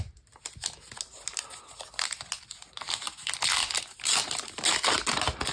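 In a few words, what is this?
card packet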